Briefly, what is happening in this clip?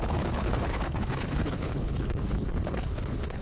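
Loud, steady wind rumble buffeting a phone's microphone aboard a moving motor raft, with the boat's motor and rushing water blended in beneath. The noise changes character abruptly a few times where the footage is cut.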